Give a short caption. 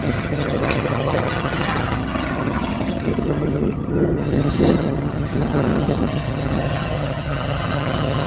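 Propeller biplane's piston engine running as the plane flies past, with wind noise on the microphone.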